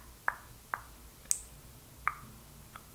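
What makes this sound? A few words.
clicks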